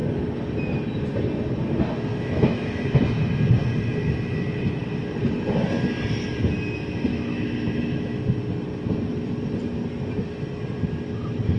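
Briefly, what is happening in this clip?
Mangala Lakshadweep Express passenger coaches running along the track, heard from an open coach door.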